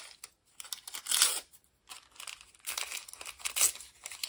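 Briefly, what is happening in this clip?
Thin deli paper, painted with acrylic bronze paint, torn by hand into small pieces and crinkled between the fingers.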